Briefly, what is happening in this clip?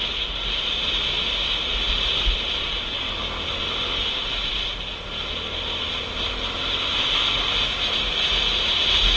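Motorcycle engine running on a dirt trail, mixed with wind rushing over an onboard microphone.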